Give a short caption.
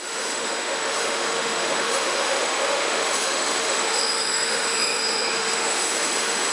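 Busbar production-line machinery running in a factory hall: a steady, even mechanical noise.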